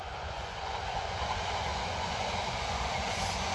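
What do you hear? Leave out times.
Class 333 electric multiple-unit passenger train passing close by.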